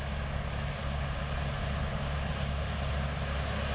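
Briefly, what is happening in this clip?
Valtra tractor engine running steadily under load while driving a Fella disc mower through standing grass.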